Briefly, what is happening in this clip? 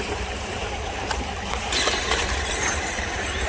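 Electric motors of radio-controlled off-road crawlers whining as the trucks crawl.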